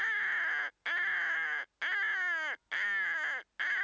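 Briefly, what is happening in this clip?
A man imitating a crow by mouth.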